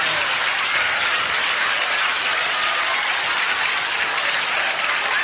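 Sitcom studio audience applauding steadily.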